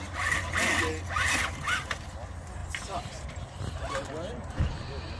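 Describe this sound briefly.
A 1/10-scale electric RC rock crawler, a Vanquish-chassis Axial SCX10 II, creeping over rocks: a thin, high electric motor and gear whine.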